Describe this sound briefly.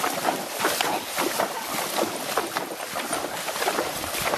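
Horses walking through a shallow creek, their hooves splashing water with many small, irregular splashes, heard close from the saddle.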